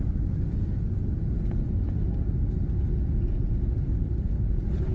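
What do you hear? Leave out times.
Cabin noise of an Airbus A330-200 on its landing roll down the runway: a loud, steady low rumble of engines and wheels, with a few light clicks and rattles.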